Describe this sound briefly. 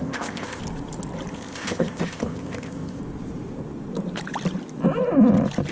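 Irregular knocks, rattles and handling noises in a Hobie kayak on the water, with a muffled voice at times.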